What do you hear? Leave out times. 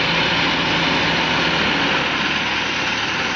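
Diesel engines of two ACE 12XW hydra cranes running under load during a lift.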